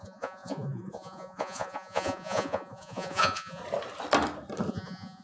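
Cardboard box and clear plastic window packaging being handled and pulled apart to unbox a toy RC car: irregular rustling, crinkling and light knocks and clatter. Near the end the plastic car is set down on the table.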